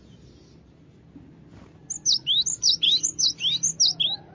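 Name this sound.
tit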